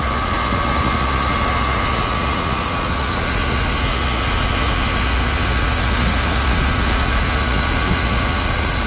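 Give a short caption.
Air-conditioner unit running.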